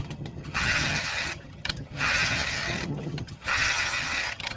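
Vintage motorcycle being kick-started: four kicks of the kick-start lever, each a rasp of about a second from the kickstart gear and the engine turning over, with short pauses between. The engine does not catch.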